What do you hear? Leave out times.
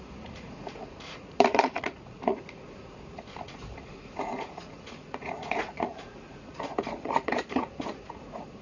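Thin plastic storage box handled and worked by hand: a scattering of knocks, taps and crackling creaks of the plastic.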